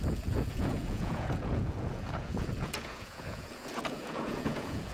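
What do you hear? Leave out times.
Rocky Mountain Slayer mountain bike descending a loose dirt trail at speed, recorded from a mic on the bike: continuous tyre noise on dirt with chain slap and frame rattle and many sharp knocks over roots and rocks.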